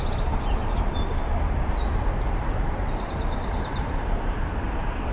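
A small songbird singing quick high trills and runs of rapidly repeated notes, stopping about three and a half seconds in, over a steady low rumble.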